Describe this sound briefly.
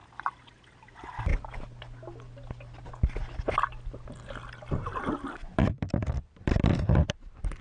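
Underwater sound through a GoPro's waterproof housing: muffled gurgling, bubbling and sloshing as a swimmer moves around the camera, with sharp knocks and thuds.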